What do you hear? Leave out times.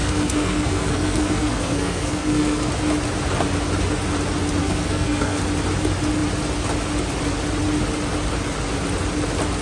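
Steady rain falling, an even hiss, with a steady low hum underneath.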